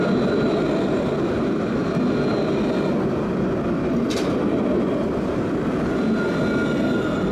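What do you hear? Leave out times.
Alstom Citadis electric tram approaching and passing close by: a steady running sound of motors and steel wheels on rail that grows louder and is loudest as it goes past.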